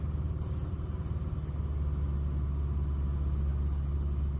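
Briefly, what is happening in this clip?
Single-engine propeller airplane's engine and propeller running in cruise flight, a steady low drone heard from inside the cockpit.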